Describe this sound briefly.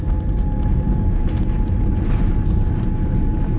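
Cabin noise of a British Airways Boeing 787 Dreamliner landing: a steady low rumble and rush of air with a thin steady whine on the approach.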